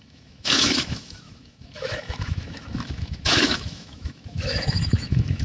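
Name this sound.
pouring water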